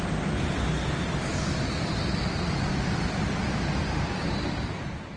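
Go-kart engines running as karts lap an indoor track, a steady loud rumble inside a large hall. The sound cuts off suddenly near the end.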